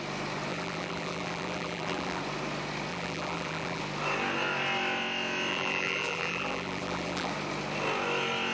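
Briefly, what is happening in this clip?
Horizontal metal-cutting bandsaw cutting through a wooden handle block clamped in its vise.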